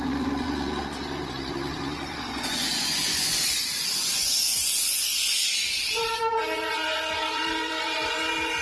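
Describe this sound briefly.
Darjeeling Himalayan Railway narrow-gauge diesel locomotive passing close by, its engine running with a low drone.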